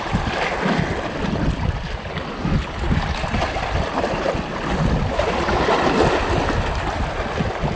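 Wind buffeting the microphone in irregular gusts over small waves lapping and washing against shoreline rocks.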